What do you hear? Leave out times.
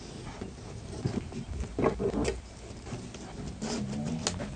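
Wooden boards and metal pipe clamps handled on a workbench during a glue-up.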